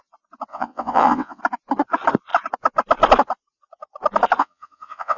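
Ferret calling in bursts of rapid, stuttering clucks, beginning shortly after the start, with a brief pause about three and a half seconds in.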